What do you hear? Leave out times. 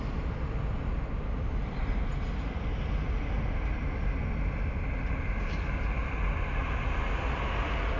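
Road and engine noise heard inside a moving car's cabin: a steady low rumble.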